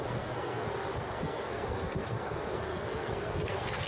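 Steady rush of fast-flowing river water with wind buffeting the microphone, and a few faint short ticks over it.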